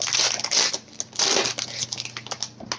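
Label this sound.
card pack wrapper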